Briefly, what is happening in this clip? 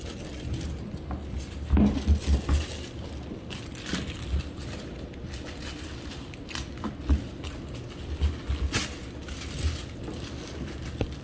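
Irregular rustling and crinkling of a feather wand toy as a kitten bats at it and bites it, with scattered light taps from its paws on the rug.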